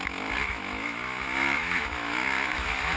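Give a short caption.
Motocross bike engine heard from a bike-mounted camera, revving hard and shifting up, pitch climbing and dropping again and again.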